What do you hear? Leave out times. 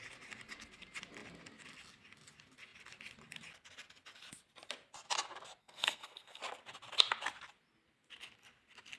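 Thin plastic grow bags crinkling and rustling as hands handle them, in irregular spells.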